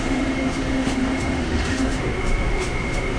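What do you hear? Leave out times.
Steady machine hum with a thin high whine that drops out and comes back, and scattered light clicks of tools and cables being handled.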